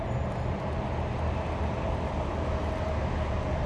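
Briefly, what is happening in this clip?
Steady low rumble of a distant vehicle, with a low hum underneath that holds unchanged throughout.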